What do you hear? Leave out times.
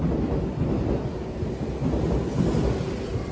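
Electric commuter train pulling out of a station and gathering speed alongside the platform.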